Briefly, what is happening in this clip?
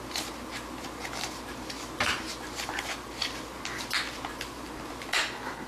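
Paper envelope crackling and crinkling as a toddler's hands pick at it while trying to open it: scattered short, sharp crinkles.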